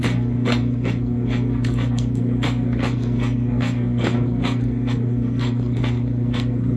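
Raw celery being chewed: crisp crunches, about three a second, over a steady low electrical hum.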